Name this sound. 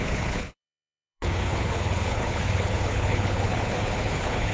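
truck engine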